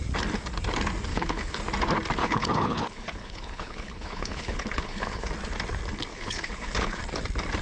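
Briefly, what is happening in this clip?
A mountain bike descending a dirt singletrack: knobby tyres rolling over the trail and wind rushing over the microphone, with occasional clatter from the bike over rough ground.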